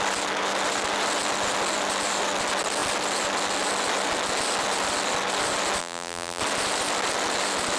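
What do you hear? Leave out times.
Vehicle on the move at road speed: a steady engine note under loud wind and road rush.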